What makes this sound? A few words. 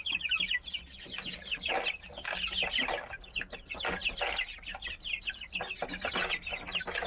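chicks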